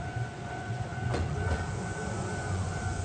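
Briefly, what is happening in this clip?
Shizuoka Railway 1000-series electric train running into the station.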